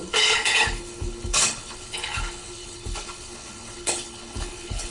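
A flat steel spatula stirring fried badi through bubbling tamarind water in a metal kadai, scraping and clanking against the pan. The loudest clanks come about half a second in, at about one and a half seconds, and about four seconds in, over a steady sizzle.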